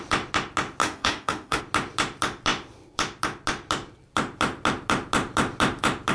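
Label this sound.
hammer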